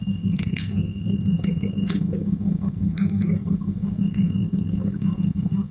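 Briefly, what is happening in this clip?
Parakeets crunching dry food (chana and puffed rice) in their beaks: faint, irregular crisp clicks and crunches.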